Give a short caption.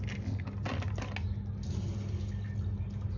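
Handfuls of damp red sticky rice dropped onto cabbage leaves in a metal pot.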